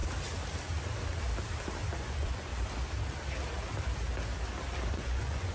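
Steady rain, an even hiss with a low rumble underneath and a few faint ticks.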